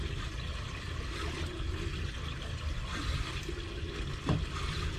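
Steady wind rumbling on the microphone with water sloshing against a boat hull, and a single brief thump about four and a half seconds in.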